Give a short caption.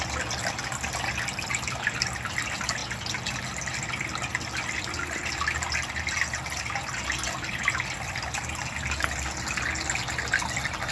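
Water steadily splashing and trickling as it pours into a small garden fish pond, a constant patter of small drips over the running flow.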